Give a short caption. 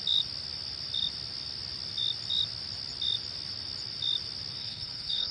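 Crickets chirping at night.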